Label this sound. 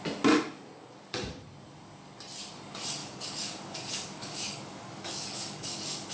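knife sharpening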